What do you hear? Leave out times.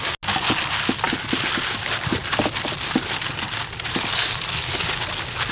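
A thin plastic disposable glove crinkling and rustling as a hand rubs chopped aromatics into a raw fish in a stainless steel bowl, with many small wet clicks and squelches.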